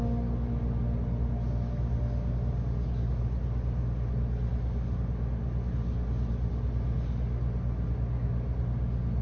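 Steady low hum of commercial kitchen equipment, even in level throughout, with no clear knife strokes standing out.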